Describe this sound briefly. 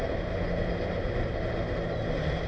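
A 1971 Ford Capri's 2.0-litre race engine, heard loud from inside the cabin, running hard at racing speed.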